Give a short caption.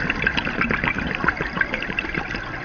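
Scuba diver breathing through a regulator underwater, heard close.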